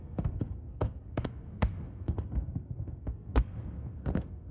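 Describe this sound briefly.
Aerial fireworks shells bursting in rapid, overlapping bangs over a continuous low rumble.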